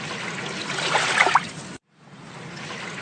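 Water trickling and splashing, swelling in level, then cut off abruptly about one and a half seconds in before fading back in.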